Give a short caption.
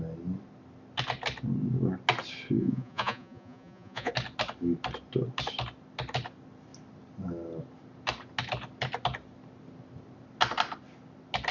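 Typing on a computer keyboard: quick runs of key clicks separated by short pauses.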